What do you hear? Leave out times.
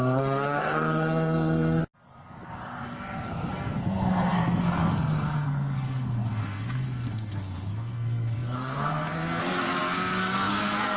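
Rally car engines at full throttle.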